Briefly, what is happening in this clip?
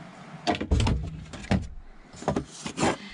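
Clatter of someone moving about a camper-van kitchen: the door and cupboards opening and shutting, and pots, plastic dishes, a plastic jug and a spoon knocked and set down. It comes as a string of sharp knocks and clicks.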